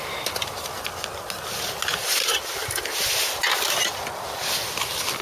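A metal camping cook kit being handled and lifted out of a canvas bag: a scatter of light clinks and knocks, a few close together near the middle, with rustling of the bag.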